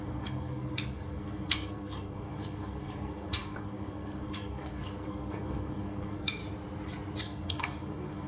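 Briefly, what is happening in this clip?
Wooden chopsticks clicking and scraping against a stainless-steel rice bowl while eating.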